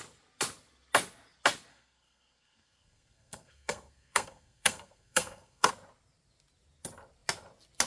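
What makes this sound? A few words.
wood striking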